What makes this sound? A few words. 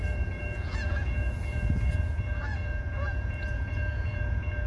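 train horn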